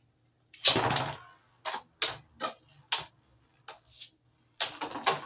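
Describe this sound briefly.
Beyblade Burst tops in a plastic stadium.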